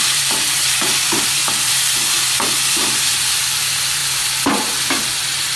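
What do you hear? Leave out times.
Chopped onions and ginger-garlic paste sizzling in hot oil in a kadai, sautéed to cook off the paste's raw smell, while a spatula stirs and knocks against the pan.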